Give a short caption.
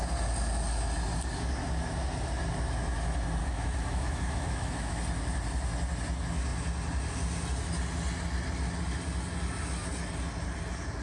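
CSX diesel freight locomotives and their train rolling past close by.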